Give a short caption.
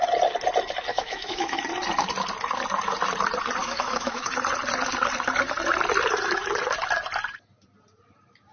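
Water pouring in a steady stream into a glass, splashing as it fills.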